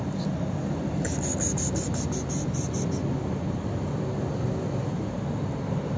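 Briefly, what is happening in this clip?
Steady low outdoor rumble, like distant traffic.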